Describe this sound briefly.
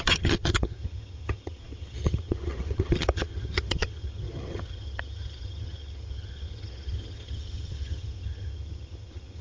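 Handling noise close to a head-mounted camera.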